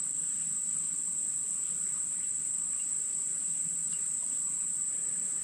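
Insects calling steadily in the woods: one faint, high-pitched, unbroken drone.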